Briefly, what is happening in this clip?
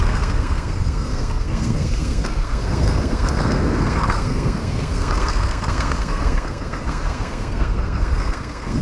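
Wind rushing over the microphone of a mountain bike rider at speed, with the tyres rolling on the dirt trail and brief knocks and rattles from the bike over bumps.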